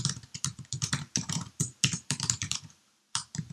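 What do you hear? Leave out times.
Fast typing on a computer keyboard: quick runs of keystrokes.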